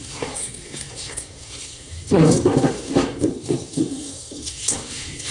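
Soft grass broom sweeping a tiled floor in short, repeated swishing strokes. A louder, deeper sound breaks in about two seconds in.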